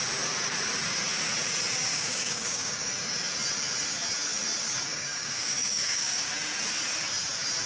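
A steady hiss with a faint swell about five and a half seconds in, most likely the recording's own background noise. No separate sound of the drag or the exhale stands out above it.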